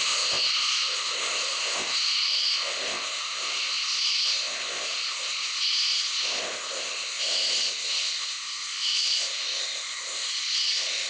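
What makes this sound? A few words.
insects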